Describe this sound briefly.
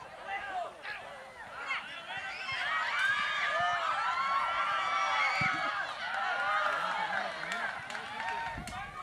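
Crowd of football spectators shouting and cheering a goal.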